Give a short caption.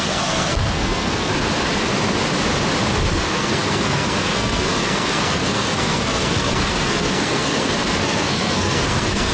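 Lepcha Falls up close: a loud, steady rush of falling water.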